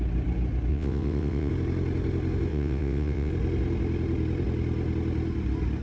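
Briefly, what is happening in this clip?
Kawasaki Z1000 motorcycle engine running steadily at low revs.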